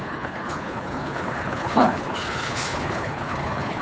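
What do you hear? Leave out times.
Heavy steel trailer ramps being pulled out and dropped into place, clanging and banging several times over a running engine.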